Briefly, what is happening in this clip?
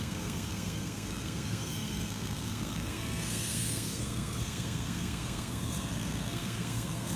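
Engine-powered brush cutter running steadily at cutting speed.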